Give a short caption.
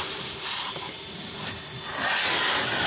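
Car wash vacuum hose sucking air over a car's floor carpet: a loud, steady rushing hiss that dips briefly a few times, with scattered small clicks.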